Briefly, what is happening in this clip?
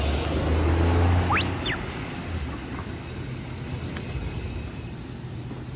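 A car passing on the road.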